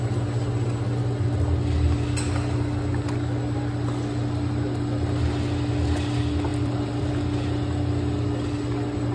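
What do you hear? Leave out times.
Jacketed paddle-ribbon blender running: a steady motor-and-drive hum with a low drone and a constant higher tone as the paddles turn.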